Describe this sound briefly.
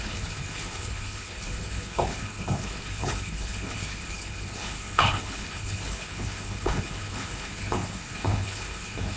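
Wooden spoon stirring beans and vegetables in tomato sauce in a granite-coated frying pan, with irregular light knocks of the spoon against the pan over a faint sizzle.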